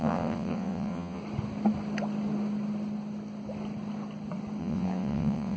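Steady low hum aboard a small boat, with faint wind and water noise and a few faint ticks.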